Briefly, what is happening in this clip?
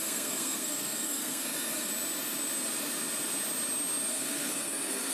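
Frank Turbine model jet turbine running on a test stand.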